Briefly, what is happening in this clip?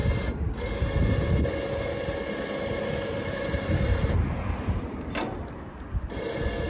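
Crane winch motor whirring in short stop-start runs as it hoists waterlogged shopping carts.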